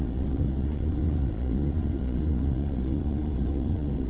Sound effects > Other mechanisms, engines, machines
A desk servo motor lowering.